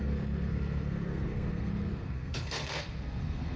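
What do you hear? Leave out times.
Steady low machine hum.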